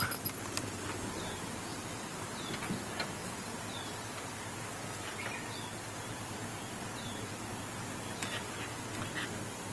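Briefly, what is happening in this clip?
Shiba inu lapping water from an aluminium pot.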